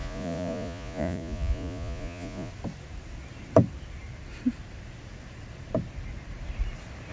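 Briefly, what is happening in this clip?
Miniature schnauzer puppies play-fighting on grass: scuffling with a few short, sharp yips.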